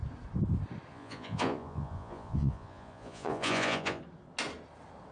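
Metal clunks and rattles from a garden tractor's rear-mounted rototiller being lifted into its raised position. A few separate knocks come first, then a loud clatter about three seconds in and a last sharp knock just before five seconds.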